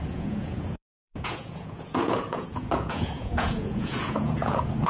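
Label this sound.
clicks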